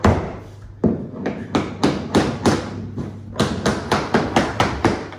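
A mallet tapping luxury vinyl planks to seat their click-lock joints: a string of about twenty sharp taps, coming faster in the second half.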